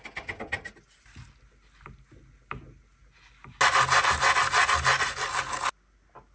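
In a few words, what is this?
handsaw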